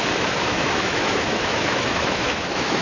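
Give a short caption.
Steady rushing of a small waterfall and its stream, dipping briefly a couple of times.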